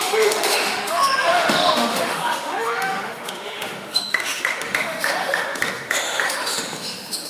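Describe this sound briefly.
A basketball dribbled on a hardwood gym court, with repeated sharp bounces echoing in the hall. Indistinct shouts from players and spectators come and go over the bouncing.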